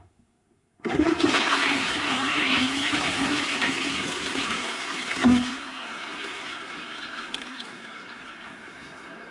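Toilet flushing through its newly fitted flush valve. A sudden rush of water starts about a second in, with a brief thump about five seconds in, then eases to a quieter, steady run of water as the toilet refills.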